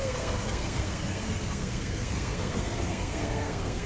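Steady background hum and hiss: an even noise with a low hum under it, with no distinct event.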